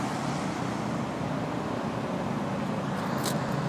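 Steady outdoor background noise, a low rumble and hiss like distant traffic, with a click right at the start and a brief high hiss about three and a half seconds in.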